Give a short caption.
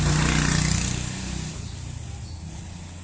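Street ambience with a steady low hum.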